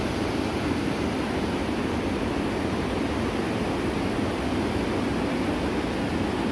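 Water pouring down a small cascade, a steady, loud rush.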